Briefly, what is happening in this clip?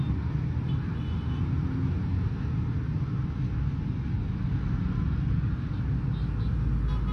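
Steady city street traffic, motorbikes and cars running.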